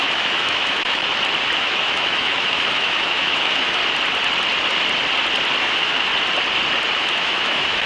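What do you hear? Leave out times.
Steady rush of river water running over shallow riffles.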